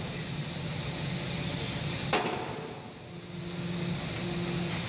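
A 2-ton hydraulic open die forging hammer striking the workpiece: two sharp blows, one a little over two seconds in and one right at the end, over a steady machinery hum with a low tone that comes and goes.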